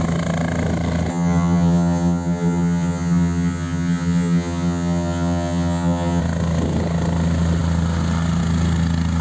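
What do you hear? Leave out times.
Light skid-equipped helicopter's engine and main rotor running steadily as it sets down on its skids.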